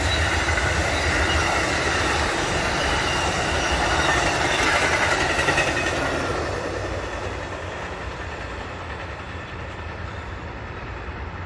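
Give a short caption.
Amtrak passenger train's locomotive horn sounding the long-long-short-long grade-crossing signal as it approaches.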